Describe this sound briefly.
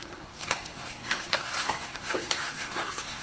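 Tarot cards being handled and sorted by hand: faint sliding and rubbing of card stock, with light, irregular clicks as cards are picked up and set down.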